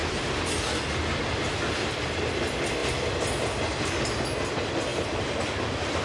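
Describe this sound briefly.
Railroad cars of a CSX military train rolling past, with a steady rumble and wheels clicking over rail joints.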